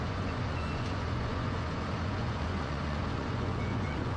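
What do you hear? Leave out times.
Ruston Bucyrus 22RB dragline's engine running steadily.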